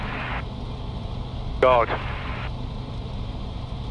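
Light aircraft's piston engine idling steadily with the propeller turning, heard from inside the cockpit.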